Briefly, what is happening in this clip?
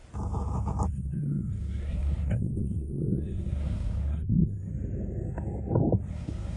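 Japanese hand gouge (maru nomi) paring wood.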